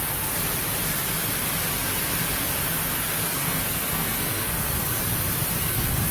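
Steady background noise: a constant high hiss over a low rumble, with no distinct calls or knocks.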